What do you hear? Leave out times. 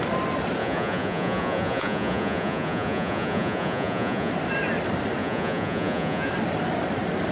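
Steady rushing of a creek.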